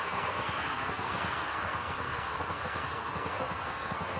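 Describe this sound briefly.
Passenger train passing close by: a steady, loud rumble and rattle of the coaches' wheels running over the rails.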